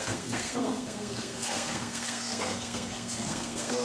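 Indistinct chatter of several people talking at once in a room, with no single voice standing out.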